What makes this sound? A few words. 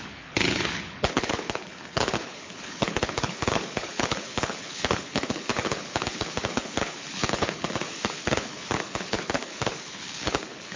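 fireworks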